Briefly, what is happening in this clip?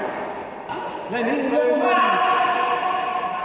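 Badminton rally: repeated sharp racket strikes on a shuttlecock at irregular intervals, ringing in a large echoing hall, with players' voices in between.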